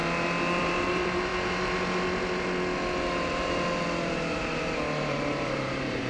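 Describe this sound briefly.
Kawasaki ZX-25R's 249 cc inline-four running under way through an aftermarket 'prekjo' exhaust.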